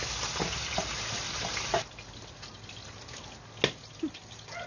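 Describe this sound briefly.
Catfish simmering in coconut milk in an aluminium wok.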